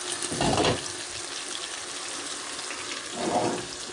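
Chicken and chopped vegetables simmering and sizzling in an uncovered pot: a steady hiss. A clunk comes just under a second in, and a softer knock near the end.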